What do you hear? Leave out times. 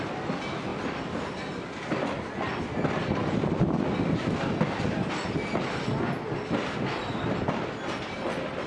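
Steel wheels of a slow-moving passenger coach clattering over the rail joints, with the car body rattling and knocking, heard close up from the coach window.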